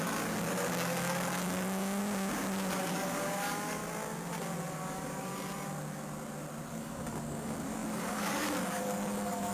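GT racing car engines accelerating out of a corner, one car after another, their pitch rising through the gears, with another car arriving near the end.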